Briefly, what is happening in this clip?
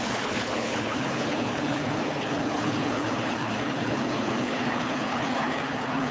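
Modified stock car engines of a racing field running together in a steady, unbroken drone.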